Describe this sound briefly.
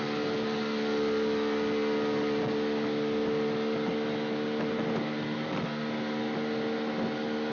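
Auto rickshaw engine running hard at a steady speed, heard from on board as a loud, steady drone.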